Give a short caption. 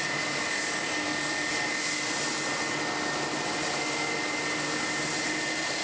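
Boeing 767's twin turbofan engines at taxi power as the airliner rolls past: a steady loud rush with a high whine.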